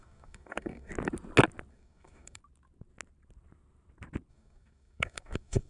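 Nylon gill net being hauled over the wooden side of an outrigger boat, with fish being picked out: soft rustling of net, with a cluster of knocks and taps about half a second in and scattered sharp clicks and knocks on the wooden hull later on.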